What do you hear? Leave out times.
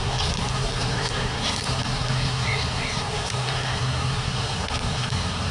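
Knife carving a groove around the handle of a wooden bow-drill bow: scattered short cuts and scrapes, over a steady low buzz.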